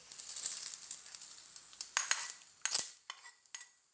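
Hot tempering oil poured from a small pan into a steel bowl of okra curry, sizzling faintly as it hits the curry. Then a few sharp metal clinks as the pan knocks against the bowl's rim, the loudest about three seconds in.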